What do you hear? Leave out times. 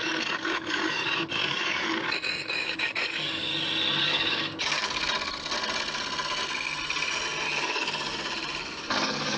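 A turning tool cutting a spinning laburnum blank on a Laguna 18/36 lathe: a steady scraping, shearing noise of shavings coming off the wood, over the lathe's faint low hum.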